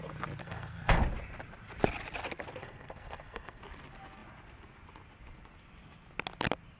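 Sliding side door of a Nissan Evalia van shut with one heavy thump about a second in, followed by a couple of lighter knocks, and two sharp clicks near the end.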